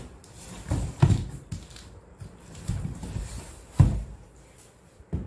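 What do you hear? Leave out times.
A large corrugated cardboard shipping box being shifted and laid down on a hard floor: irregular thumps and knocks with cardboard scraping and rustling.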